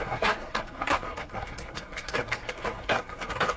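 Hands handling a plastic blister tray and small plastic figure parts: a quick, irregular run of plastic clicks and crinkles.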